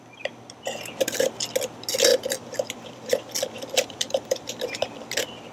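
An uneven run of short, sharp clicks and taps, about three to four a second, coming thickest from about half a second in until shortly before the end.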